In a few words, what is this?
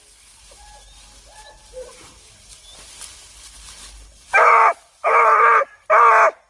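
dog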